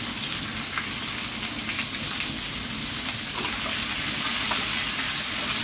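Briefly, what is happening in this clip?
Mixed vegetables (pumpkin, green beans, bitter melon and okra) sizzling in hot oil in a pan while being stirred.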